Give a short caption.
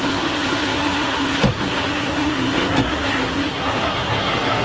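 Fire engine's diesel running.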